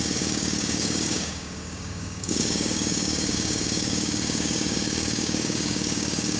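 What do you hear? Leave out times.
Blue Bird Vision school bus engine idling with a rough, clattering running sound.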